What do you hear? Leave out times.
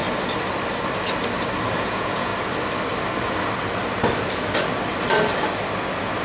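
Steady rushing of a coal forge fire under its air blast, with a few sharp metal clinks from the tongs and hot blade as it is lifted from the fire and carried to the oil quench pot.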